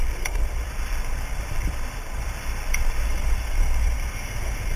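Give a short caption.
Mountain bike rolling fast down a dirt singletrack, heard through a helmet camera. Wind rumbles unevenly on the microphone over the rattle of tyres and bike, with a few sharp clicks, the clearest late on.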